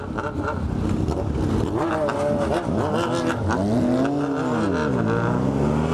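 Motorcycle engine pulling away and accelerating, its pitch rising and falling a couple of times with the throttle and gear changes.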